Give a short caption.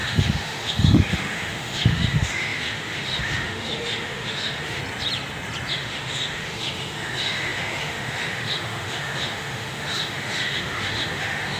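Many small birds chirping.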